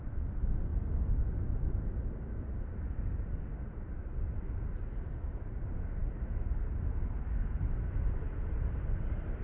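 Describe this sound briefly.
A steam-hauled mainline train approaching from a distance: a low rumble that grows steadily louder.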